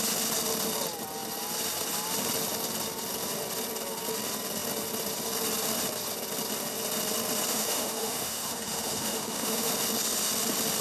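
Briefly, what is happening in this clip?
Motorcycle engine running under way, its pitch rising and falling as the bike slows and speeds up, over a steady rush of wind noise.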